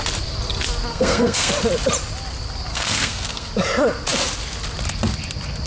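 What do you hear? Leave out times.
Irregular sharp knocks and cracks of wood being chopped, over a steady high-pitched insect drone.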